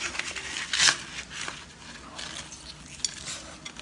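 Leaf wrapping of a zongzi rustling and crinkling as it is peeled open, with a utensil clinking and scraping against a ceramic plate; one louder rustle about a second in.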